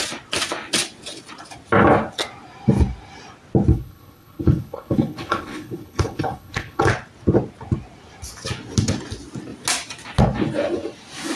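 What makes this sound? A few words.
playing cards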